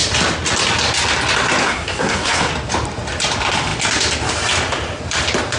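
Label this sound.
utensil scraping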